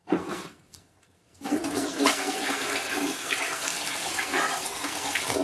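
Two sharp knocks near the start, then a toilet flushing from about one and a half seconds in: water rushes from under the rim and swirls noisily down the bowl.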